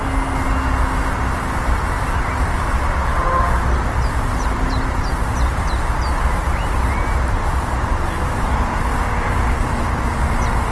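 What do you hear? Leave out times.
Steady outdoor rumble and hiss, heaviest in the low end.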